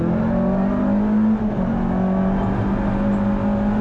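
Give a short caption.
Renault Clio Sport N3 rally car's 2.0-litre naturally aspirated four-cylinder engine at full stage pace, heard from inside the cabin.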